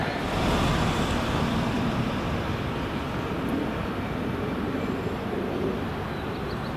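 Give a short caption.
Road traffic noise as a Mercedes-Benz Sprinter fire-brigade van drives past and pulls away through a junction.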